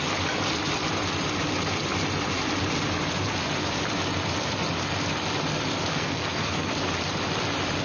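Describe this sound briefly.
Cherry tomato and caper sauce sizzling steadily in a frying pan around hamour fish fillets.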